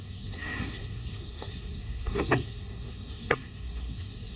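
Mailbox door and a package being handled: a few faint clicks and knocks, the sharpest about two and a half and three and a half seconds in, over a steady high hiss.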